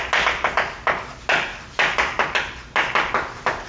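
Chalk tapping on a chalkboard as words are written: an irregular run of short, sharp taps, about four a second.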